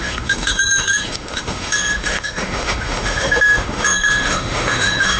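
Goat hooves and a person's footsteps scuffing and crunching over dry leaves, dirt and grass: irregular clicks and rustles, with a thin high ringing heard on and off.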